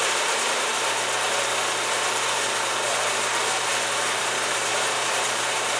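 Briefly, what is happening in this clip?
Small metal-cutting cutoff bandsaw running, its blade sawing steadily through a metal block clamped in the vise, over a steady motor hum.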